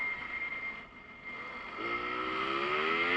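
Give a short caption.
Small two-stroke moped engine running under way, its note climbing and falling back several times as the throttle is opened and eased.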